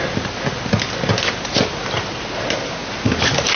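Soft scattered clicks and rustles of masking tape being peeled and a clear acetate sheet and paper card being handled, with a few sharper taps and crinkles about three and a half seconds in.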